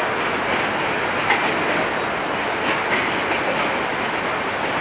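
Tatra KT4 articulated tram rolling past on curved street track: a steady running rumble of steel wheels on the rails, with a few sharp clacks from the wheels over the track and a faint high flange squeal in the curve.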